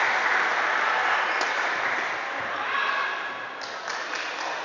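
Spectators applauding and calling out after a point is won, fading away over about three seconds, with a few sharp clicks and some voices in the echoing hall.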